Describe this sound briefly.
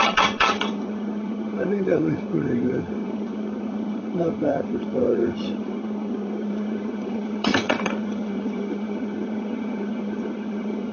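Workshop work on a metal lift beam, over a steady low hum.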